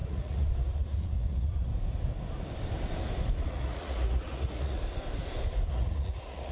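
Bell Boeing V-22 Osprey tiltrotor flying slowly in helicopter mode, its two big proprotors and turboshaft engines giving a loud, deep, fluttering rotor thrum.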